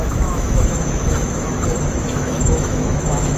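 Insects trilling steadily in one high, unbroken tone, with a low rumble underneath.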